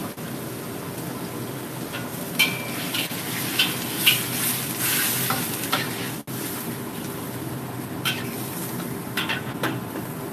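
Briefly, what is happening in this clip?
Stir-frying in a wok: a steady sizzle over a constant hum.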